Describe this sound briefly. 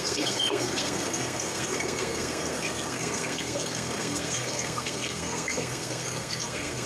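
Steady background hiss with a few faint clicks.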